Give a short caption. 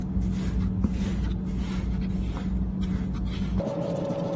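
Kinetic sand squashed under a plastic mould by hand.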